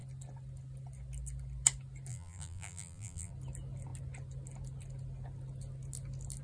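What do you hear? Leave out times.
Cats eating wet food off paper plates, with faint irregular clicks of chewing and licking and a few sharper clicks, over a steady low hum.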